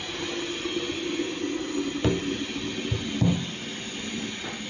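Steady hiss of a pot of lentils boiling on an electric hob. Two sharp knocks about two and three and a half seconds in, the second louder, as a plastic jug is picked up.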